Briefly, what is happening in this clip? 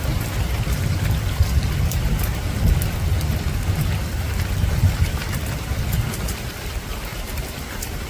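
Steady soft rain falling on a rooftop, with scattered drops ticking sharply.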